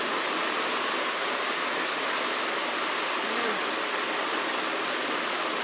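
Steady rushing noise of a window air conditioner running, with a brief faint vocal sound about three and a half seconds in.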